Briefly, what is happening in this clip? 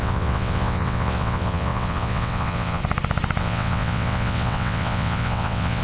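Rubber-tracked mower running under load, its engine working steadily under a rapid, continuous clatter as the cutter chops through weeds and brush.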